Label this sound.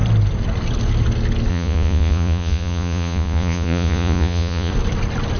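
boat engine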